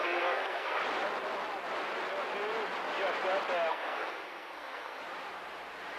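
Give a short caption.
Voices of other CB operators coming in over a CB radio's speaker, too unclear for the words to be made out.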